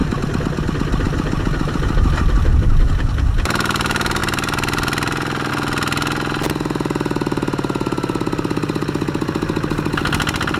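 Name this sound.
tractor engine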